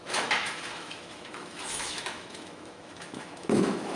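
Handling noise as the two thin aluminum fin halves are fitted onto a copper solar heat pipe: light clicks, scrapes and rustling, then one sharp knock about three and a half seconds in, followed by a brief scrape.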